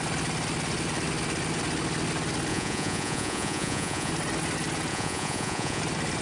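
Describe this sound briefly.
Band sawmill running as its blade cuts through a rosewood log: a loud, even machine drone with a steady low hum that does not change.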